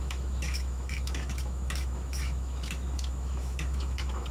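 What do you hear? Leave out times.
Metal spoons and forks clinking and scraping against plates during a meal, a string of irregular sharp clicks.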